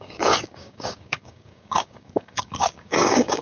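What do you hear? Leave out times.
A person eating rice and spicy chicken curry by hand, with mouth sounds of crunching, biting and chewing. Irregular short clicks and crackles run throughout, and a few louder bites or bursts are scattered among them.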